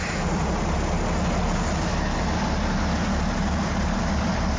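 Mercedes marine diesel engines running steadily, heard close up in the boat's engine room: a loud, even low drone with a fast pulsing beat and no change in speed.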